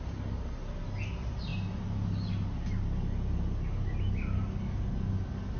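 Steady low rumble with scattered short, high, birdlike chirps that fall in pitch.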